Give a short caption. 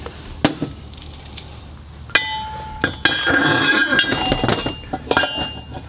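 Steel differential parts and tools handled on a steel workbench: a series of sharp metallic clinks, several of them ringing on.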